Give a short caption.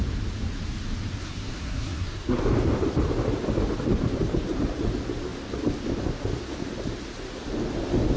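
Thunderstorm: thunder rumbling again and again over steady rain.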